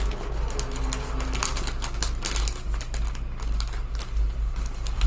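Irregular light clicks and rustling from small die-cut paper pieces and their packaging being handled and sorted through, over a steady low hum.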